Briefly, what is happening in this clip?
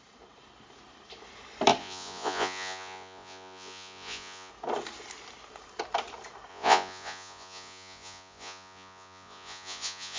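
Record and turntable handling: scattered light clicks, taps and knocks as a 7-inch vinyl single is lifted off and moved over the platter.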